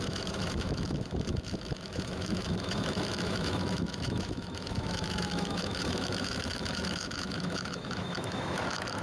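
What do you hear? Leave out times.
Eglide electric skateboard rolling over pavement, picked up by a camera mounted on the board: steady wheel rumble with dense rattling clatter.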